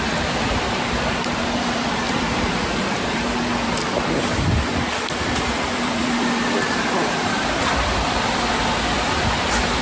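Steady whoosh of barn ventilation fans with a low steady hum, and one brief low thump about four seconds in.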